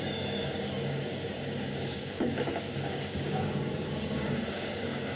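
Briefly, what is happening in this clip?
Mazak CNC lathe turning a bar stock part.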